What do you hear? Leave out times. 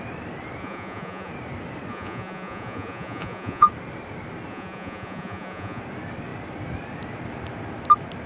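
Steady machinery drone aboard a ship under way, with a faint wavering whine that rises and falls.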